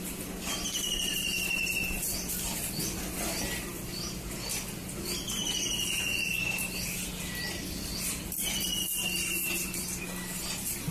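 A bird's high whistled call, falling in pitch and about a second long, repeats four times about four seconds apart. Under it come soft clicks and chewing from a Pomeranian eating watermelon out of a steel bowl, loudest a little past the middle.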